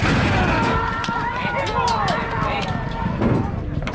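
Horse-racing starting gate doors banging open as the horses break, followed by loud shouting voices and another sharp bang about three and a half seconds in.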